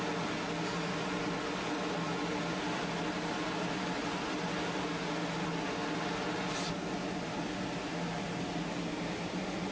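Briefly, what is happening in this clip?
Triumph Tiger 1050's inline three-cylinder engine on a roller dyno making a full-throttle pull.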